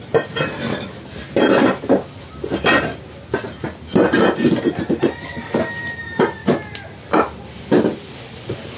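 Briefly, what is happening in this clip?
Hollow perforated bricks clinking and knocking against each other as they are set down one by one on a floor of laid bricks. The knocks are sharp and come in irregular bunches with short pauses between.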